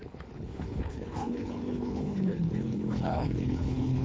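A motor vehicle engine running and growing louder as it approaches, its pitch dropping about two and a half seconds in.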